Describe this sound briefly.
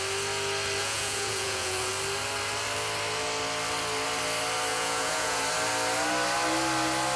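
Alcohol-injected small-block Chevy V8 of a 4x4 square-body super stock pulling truck: a low rumble.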